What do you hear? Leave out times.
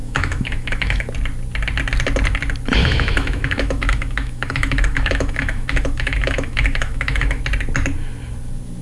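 Computer keyboard being typed on in quick bursts with short pauses.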